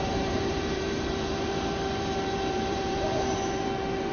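CNC lathe running idle after a cut: a steady machine hum with a constant tone.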